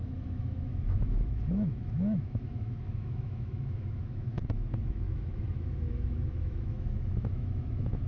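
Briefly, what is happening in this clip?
Hydraulic excavator's diesel engine running steadily under working load, heard from inside the cab as the bucket digs soil, with a few short knocks along the way.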